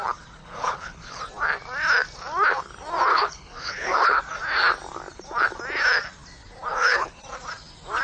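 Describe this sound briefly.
Frogs croaking.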